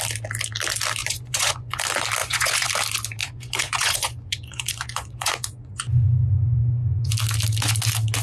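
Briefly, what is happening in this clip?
Clear plastic cone bag full of water beads crinkling as hands squeeze and tear it open, in several long crackling spells. Scattered small clicks come from beads dropping into a glass dish, over a steady low hum.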